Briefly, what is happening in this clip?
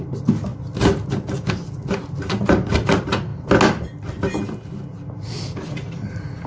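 Irregular metal clicks, taps and scrapes of a hand tool working at a stuck part inside the drive assembly of a motorized cooler scooter.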